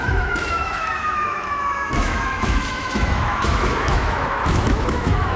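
Kendo practice: a long, drawn-out kiai shout that slowly falls in pitch, over repeated thuds of bare feet stamping on the wooden floor and sharp cracks of bamboo shinai strikes from many pairs sparring at once.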